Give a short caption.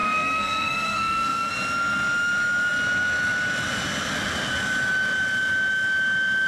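de Havilland Vampire T.11's Goblin turbojet running on the ground, a steady high whistling whine over a rushing roar.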